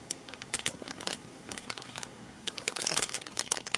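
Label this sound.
plastic bag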